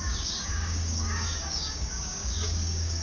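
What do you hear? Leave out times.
Birds calling.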